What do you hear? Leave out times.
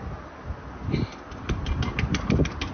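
A sponge dabbed over and over on a wet, freshly painted table top.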